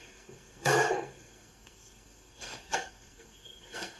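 Handling sounds from a plastic seed-sowing container of potting soil: one short sharp knock about a second in, then two faint clicks near the three-second mark.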